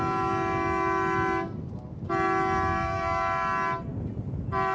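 Race committee's starting horn sounding long, steady blasts of one pitch, signalling a general recall of the start. One blast ends about one and a half seconds in, a second runs from about two to four seconds, and a third starts near the end.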